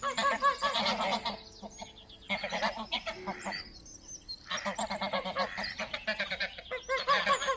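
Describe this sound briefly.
Greylag geese honking, a run of repeated calls with short pauses between them.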